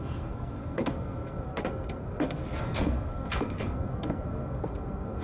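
Hard-soled shoes stepping on a floor: a run of sharp steps roughly half a second apart, with a soft rushing swell near the end.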